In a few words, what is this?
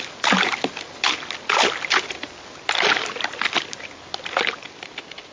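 chopping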